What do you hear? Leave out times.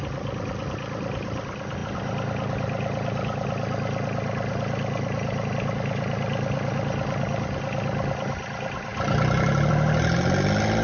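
Yanmar 3T70 three-cylinder diesel engine, just started and idling.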